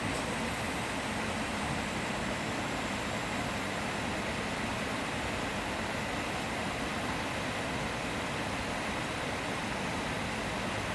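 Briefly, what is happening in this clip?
Steady rumble and hiss of an N700-series Tokaido Shinkansen train heard from inside the passenger car as it runs slowly into a station on arrival.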